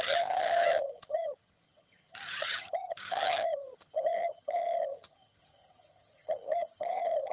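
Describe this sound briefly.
Spotted dove (tekukur) coos and green pigeon (punai) whistles calling back and forth, a recorded bird-lure track. The calls come as loud, repeated phrases with short gaps between them.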